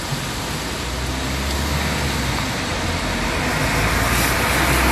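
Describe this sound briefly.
Storm wind and heavy rain.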